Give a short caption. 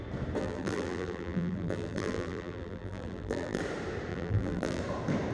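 A squash rally: the ball cracking off rackets and the court walls in a quick, irregular run of sharp hits, each one echoing in the hard-walled court.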